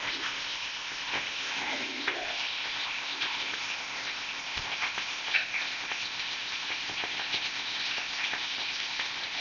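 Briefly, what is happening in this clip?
Small whole fish frying in hot oil in a steel kadai: a steady sizzle with crackling pops, and now and then a metal spatula scraping and knocking against the pan as the fish are turned.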